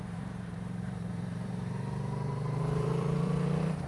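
2015 Yamaha MT-07's parallel-twin engine running through a full Leo Vince aftermarket exhaust as the bike rides on, its note steady at first, then rising gradually as it accelerates over the last couple of seconds.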